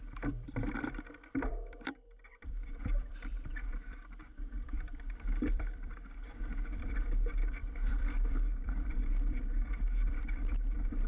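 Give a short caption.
Wind rumbling on the microphone of a camera carried along on a mountain bike ride down a dirt forest trail, with tyre noise and the rattle of the bike over the bumpy ground.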